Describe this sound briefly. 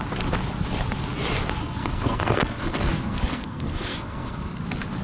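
Footsteps of a person walking on a concrete sidewalk, heard through a GoPro mounted at the walker's hip, over a steady low rumble of mount and clothing noise.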